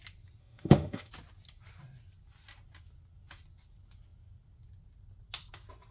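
A wrench being handled on an aluminium engine block and fitted onto a connecting-rod cap bolt: one loud knock about a second in, then scattered sharp clicks of the ratchet and socket working the bolt.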